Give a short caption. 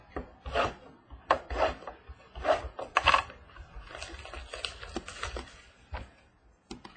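Hands tearing open a sealed cardboard hobby box of Topps Museum Collection baseball cards.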